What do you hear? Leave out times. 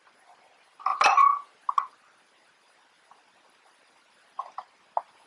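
Scattered clicks and knocks of hands handling a partly dismantled 35mm film camera and its small parts.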